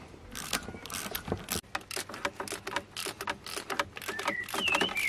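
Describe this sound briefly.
Socket ratchet clicking in quick runs of strokes as a sensor and bolts are tightened.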